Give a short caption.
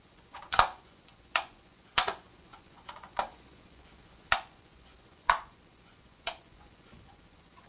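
Die-cast metal model of a Ford 12M being crushed under a bare foot.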